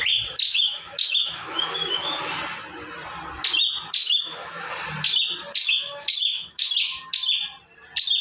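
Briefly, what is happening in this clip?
Prinia (prenjak) calling actively: quick runs of short, sharp, high chirps over a steady hiss.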